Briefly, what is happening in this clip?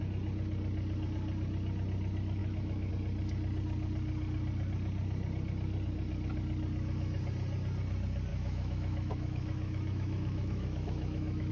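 A boat's engine idling with a steady hum and no change in speed.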